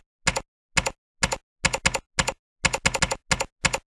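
Computer keyboard typing a short name: about a dozen separate keystroke clicks, unevenly spaced, some coming in quick runs of two or three.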